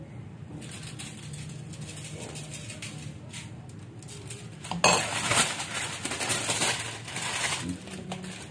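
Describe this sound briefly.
Aluminium foil crinkling and rustling as it is folded around a rack of pork ribs on a metal baking tray, with light clinks and scrapes of a spoon and the tray.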